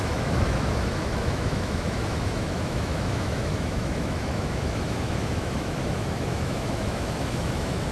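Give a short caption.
Heavy swell waves breaking and surging against sea stacks and rocks: a continuous rush of surf, with wind buffeting the microphone.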